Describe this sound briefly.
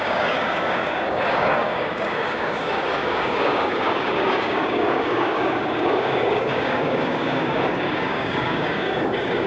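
Jet noise from a Kawasaki T-4 trainer's twin turbofan engines during an aerobatic pass.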